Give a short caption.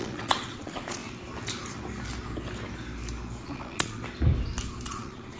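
Eating a boiled crawfish by hand: faint clicks of shell as it is peeled.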